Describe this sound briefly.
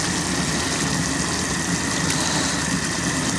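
Steady low hum and hiss of a stovetop cooking scene: a pot of tomato stew simmering over a gas burner, with a faint steady high whine.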